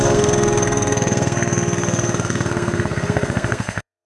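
Motorcycle engine running with a regular pulsing beat, fading out steadily until it cuts off at the end.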